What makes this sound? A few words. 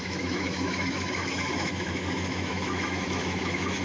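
combine harvester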